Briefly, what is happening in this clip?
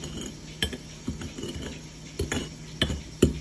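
A glass beer mug being rubbed rim-down in cinnamon sugar on a ceramic plate, with soft gritty scraping and scattered knocks and clinks of glass on ceramic and on the table.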